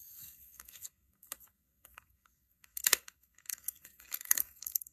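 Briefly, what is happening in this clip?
Foil-lined trading-card pack wrappers crinkling and being torn open by hand, in irregular crackles and rustles, with a few sharper knocks.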